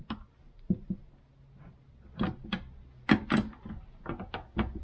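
Irregular metallic clicks and clinks of a socket ratchet and wrench on a chainsaw cylinder stud, jamming one nut tight against a second nut so the stud can be backed out.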